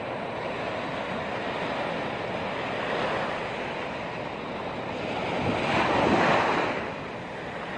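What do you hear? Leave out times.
Surf breaking on a sandy beach.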